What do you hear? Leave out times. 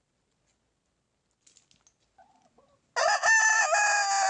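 Roosters crowing, among them a White Leghorn.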